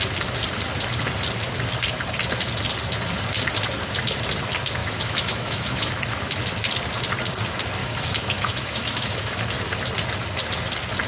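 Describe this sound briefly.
Steady heavy rain during a severe thunderstorm.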